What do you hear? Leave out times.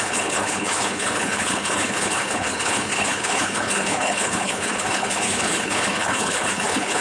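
Electric sewing machine stitching fabric.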